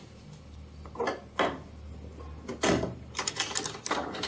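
Hard 3D-printed plastic parts clicking and knocking together as a suspension part is fitted onto a 3D-printed RC car chassis: a series of light, irregular clicks, the loudest about three seconds in.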